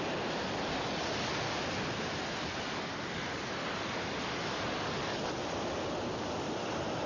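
Loud, steady rush of sea surf at the shoreline, mixed with wind buffeting the microphone.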